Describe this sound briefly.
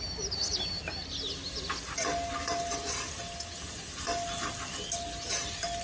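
Sliced onions sizzling in hot oil in an aluminium pressure cooker, with many sharp clicks and scrapes of a spoon against the pot as they are stirred.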